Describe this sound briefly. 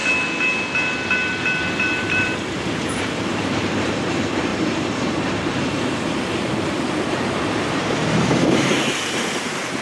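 Railroad crossing signal bells ringing steadily.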